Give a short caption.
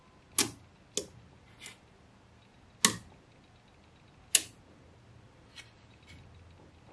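Small magnetic balls clicking sharply together one at a time as they are snapped into place.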